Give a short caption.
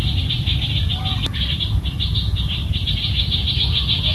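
Steady, continuous chorus of forest insects, a high even trill without a break, over a low rumble, with a couple of brief faint chirps.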